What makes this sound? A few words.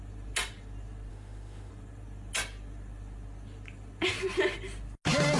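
click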